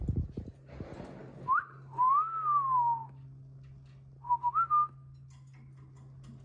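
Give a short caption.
Clear whistled notes in four short phrases, each a few rising and falling glides.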